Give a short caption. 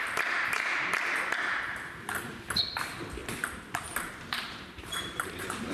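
Table tennis rally: the ball makes sharp ticks off the bats and the table, in quick irregular series, with more ticks from play at a neighbouring table.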